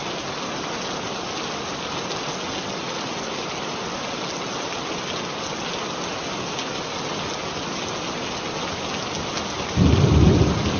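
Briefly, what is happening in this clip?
Steady rain falling, an even hiss of drops.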